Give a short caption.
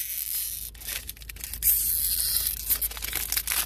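Foil wrapper of a trading-card pack being torn open and crinkled by hand.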